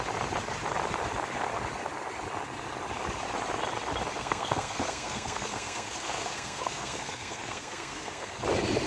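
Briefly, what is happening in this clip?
Steady rush of road and wind noise from a moving car.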